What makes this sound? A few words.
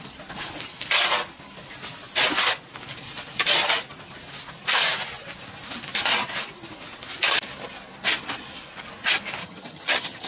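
shovel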